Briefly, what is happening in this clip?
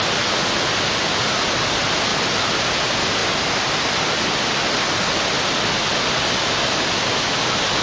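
Waterfall pouring down a rock face: a steady, unbroken rush of falling water with a bright hiss.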